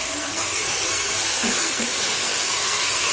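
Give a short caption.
Handheld hair dryer blowing steadily while hair is blow-dried with a round brush.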